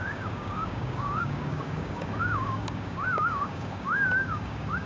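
A puppy whining: a run of short, high, wavering whimpers, each rising and falling in pitch, one after another.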